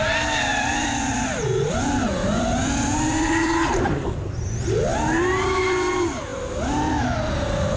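Racing quadcopter's brushless motors (Emax RS2205S 2300KV) with HQ 5040 tri-blade props whining in flight, the pitch rising and falling with throttle. There is a brief throttle chop and drop in pitch about three and a half seconds in.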